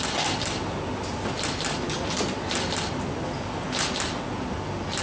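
Camera shutter clicking in short irregular runs of a few clicks each, over a steady background hiss.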